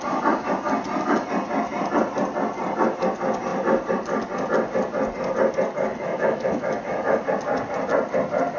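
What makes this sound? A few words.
model train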